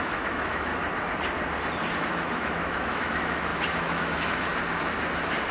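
Class 43 HST power car's diesel engine running with a steady low drone as the train rolls slowly over the points, with a few faint wheel clacks over the rail joints.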